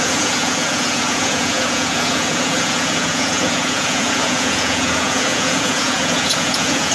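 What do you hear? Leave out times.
Hand milking a cow: jets of milk squirting from the teat into a steel bucket of frothy milk, a steady hiss.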